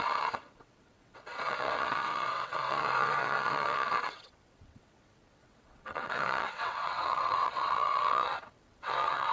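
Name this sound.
power tool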